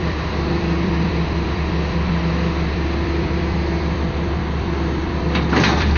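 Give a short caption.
Hydraulic static (jack-in) pile driver running: a steady low mechanical hum with a higher tone that comes and goes, and a few sharp metallic clanks.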